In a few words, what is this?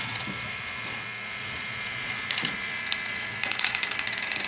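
RC toy tank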